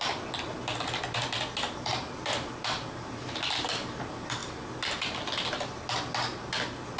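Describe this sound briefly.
Typing on a computer keyboard.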